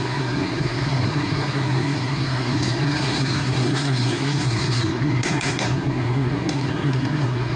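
Water with butter in a frying pan heating toward the boil, hissing and bubbling. In the middle a spatula stirs and scrapes the pan for a couple of seconds, ending in a few sharp taps. A steady low hum runs underneath.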